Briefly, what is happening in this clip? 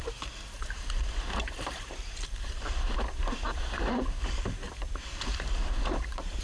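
Kayak paddle pushed against the bottom and bank of a shallow creek to pole a plastic sit-on-top kayak along: irregular knocks and scrapes of the paddle and hull.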